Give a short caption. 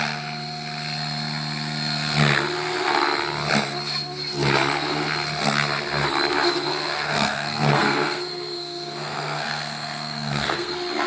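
Align T-Rex 700E Pro DFC electric RC helicopter in flight: a steady high whine from the electric motor drive under the whoosh of the rotor blades, which swells and fades repeatedly as the helicopter manoeuvres.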